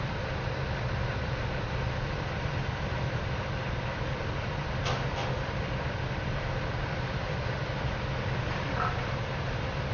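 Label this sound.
diesel locomotive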